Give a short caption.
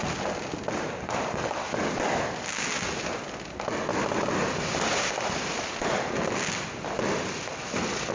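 Many fireworks going off around the neighbourhood: aerial shells bursting and firecrackers popping in rapid, overlapping bangs and crackles.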